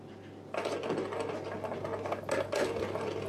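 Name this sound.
cat toy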